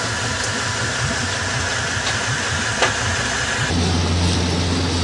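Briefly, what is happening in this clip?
Boat outboard motor idling steadily.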